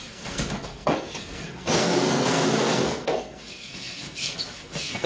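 Knocks and bumps from several people scuffling at close quarters, with a loud noisy burst lasting about a second and a half around two seconds in.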